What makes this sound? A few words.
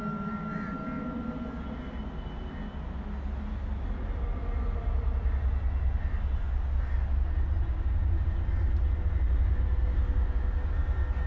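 rumble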